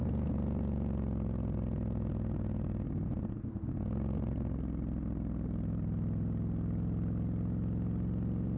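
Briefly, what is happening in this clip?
Triumph Scrambler 1200 XC's parallel-twin engine running under way in city traffic.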